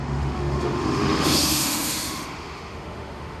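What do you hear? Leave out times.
A city transit bus approaching and driving past at close range.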